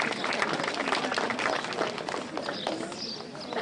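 Audience applauding: many hands clapping irregularly and densely, easing off slightly near the end.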